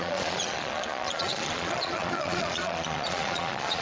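A basketball being dribbled on a hardwood court, with several short, high sneaker squeaks over the steady murmur of an arena crowd.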